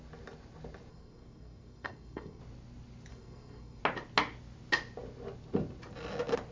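Scattered light clicks and knocks from the parts of a multipurpose IV training arm being handled and fitted together on a table. They start about one and a half seconds in, and a few sharper knocks come in the second half.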